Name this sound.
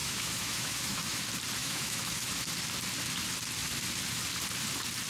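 rain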